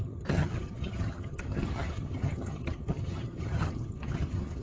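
A bare hand squishing and kneading raw sliced beef in a soy-sauce marinade in a plastic bowl, in irregular short strokes, one louder less than half a second in.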